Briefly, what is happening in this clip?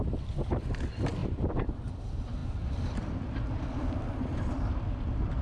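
Wind buffeting the microphone of a handlebar-mounted action camera on a moving road bicycle: a heavy, steady rumble.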